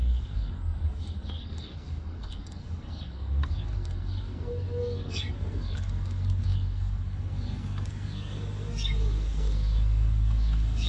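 Small garden birds chirping again and again over a steady low rumble.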